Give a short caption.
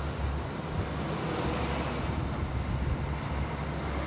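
Road traffic going by.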